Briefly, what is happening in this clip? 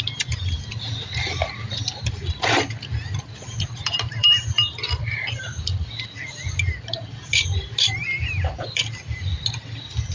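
Metal spoons clinking and scraping against ceramic soup bowls and plates during a meal, in scattered irregular taps.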